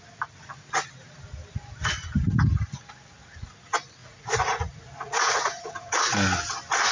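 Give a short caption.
Irregular sharp cracking and scraping strokes of a long-pole palm sickle (egrek) hacking and pulling at oil palm fronds high in the crown, with rustling of the fronds.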